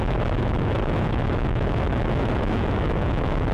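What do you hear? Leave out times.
Bass boat under way on its outboard motor: a loud, steady rush of engine, water and wind buffeting the microphone.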